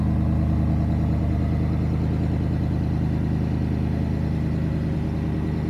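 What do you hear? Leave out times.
Ford 289 V8 with a Comp Cams 270S solid-lifter cam idling steadily through Porter glasspack mufflers.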